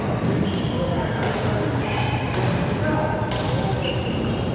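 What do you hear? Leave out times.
Badminton play in a large, echoing hall.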